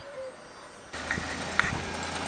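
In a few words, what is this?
car engine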